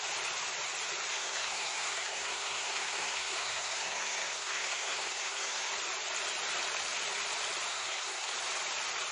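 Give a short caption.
Shallow creek water running steadily over small rock ledges and cascades.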